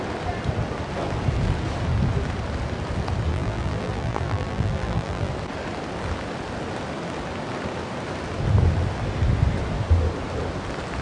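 Steady rain falling on a wet cobblestone street, an even hiss, with low thumps here and there, strongest about eight and a half to nine and a half seconds in.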